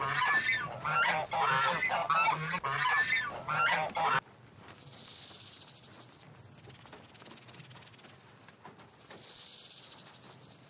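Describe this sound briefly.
Canada geese honking, a long run of repeated calls, with three long hisses in the later part.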